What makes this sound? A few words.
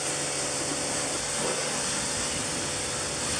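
machine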